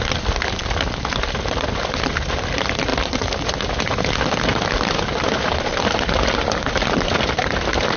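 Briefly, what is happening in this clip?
Heavy rain falling steadily, a dense continuous clatter of drops striking a surface.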